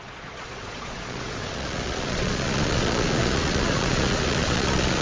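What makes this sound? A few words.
waterfall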